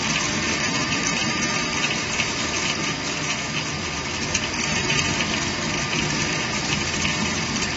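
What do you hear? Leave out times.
Small plastic beads in a volcano lamp's water tank tapping and rattling against the tank and its base as they circulate: a faint, steady patter of many tiny clicks.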